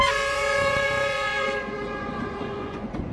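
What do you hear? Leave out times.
Diesel locomotive approaching with a low engine rumble.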